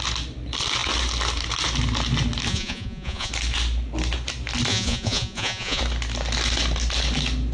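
Clear plastic jewellery packets crinkling and rustling as they are handled, in irregular crackly bursts and clicks.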